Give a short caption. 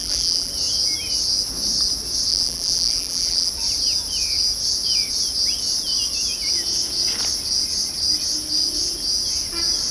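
Chorus of insects, such as cicadas or crickets, making a steady, high, pulsing drone.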